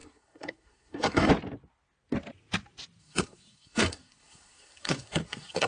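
Hard plastic clacks and knocks of a folding plastic workbench being opened out and locked upright, with a rattling scrape early on and the sharpest knock about four seconds in. It is followed by a quick run of lighter clicks and taps as gear is set down on the tabletop.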